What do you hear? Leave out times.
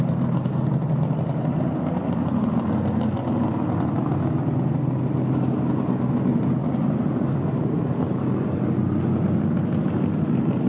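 Motorboat engine running steadily at low speed, a constant low hum with no change in pitch.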